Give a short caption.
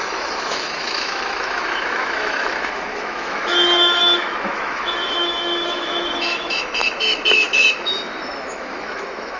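Busy street traffic runs steadily underneath indistinct voices.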